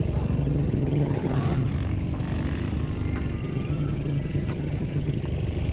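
ATV engine running loud and steady, with a pitched engine tone in the middle.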